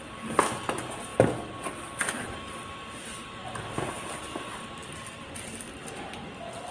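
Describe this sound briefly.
A cardboard box being opened and handled, with scraping and a series of sharp knocks as plastic-wrapped light fittings are lifted out.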